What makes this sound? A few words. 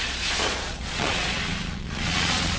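paint roller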